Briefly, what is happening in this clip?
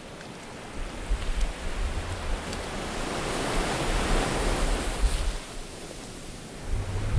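Ocean surf.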